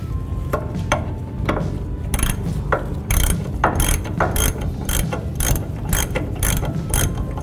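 Hand ratchet backing out a loosened brake caliper bracket bolt, its pawl clicking. A few scattered clicks come first, then quick back-and-forth strokes give a burst of clicks about every half second until near the end.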